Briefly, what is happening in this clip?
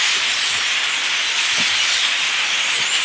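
A huge flock of thousands of small birds perched in bare trees, all calling at once in a dense, steady chatter that blends into a hiss.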